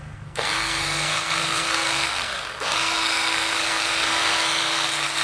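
Cordless battery-powered pressure washer spraying: the pump motor's steady whine together with the hiss of the water jet. It starts about half a second in, winds down briefly near the middle, then spins back up and runs on.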